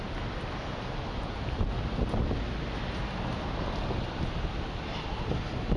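Wind rumbling on the microphone over the steady noise of a busy pedestrian street.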